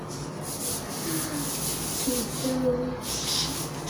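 Felt-tip marker writing digits on a paper chart: short, scratchy rubbing strokes of the tip on paper, starting and stopping as each figure is drawn.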